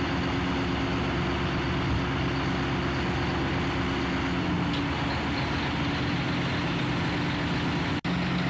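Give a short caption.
An engine running steadily under a loud, even rushing noise; its low hum shifts in pitch a few times.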